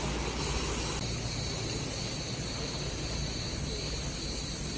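Outdoor background noise: a steady low rumble with a faint, thin steady high hum above it; the higher hiss drops away about a second in.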